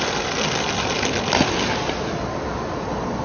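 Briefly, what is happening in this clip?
Consumer fireworks from a Bright Star Carnival selection box: a fountain hissing steadily.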